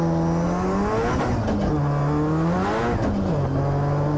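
Drift car engine running hard on track, its pitch holding, dipping and climbing back as the throttle is worked, then settling lower and steady a little past halfway.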